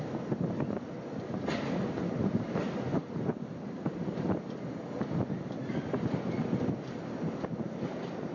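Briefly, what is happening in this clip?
New York City subway train running through a tunnel and along a station platform: a steady loud rumble of steel wheels on rail.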